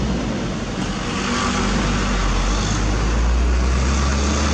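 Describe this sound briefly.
Heavy diesel engine running, its pitch rising and falling a few times as the throttle is opened and eased off, with a deep low rumble throughout.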